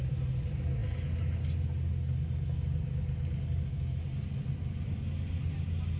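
Steady low engine drone, a constant rumble with no rise or fall.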